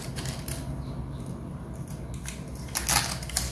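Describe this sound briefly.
Printed paper being folded and pressed by hand: irregular light crinkles and clicks of paper, over a steady low hum.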